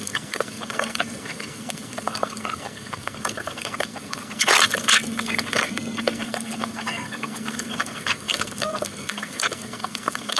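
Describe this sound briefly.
Chickens pecking cake out of an aluminium foil pan: a steady scatter of sharp beak taps and clicks on the foil, with occasional soft clucks.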